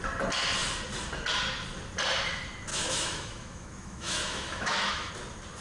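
A person working across hanging ninja-gym obstacles: a series of about seven short, sharp sounds, roughly one a second, each dying away quickly.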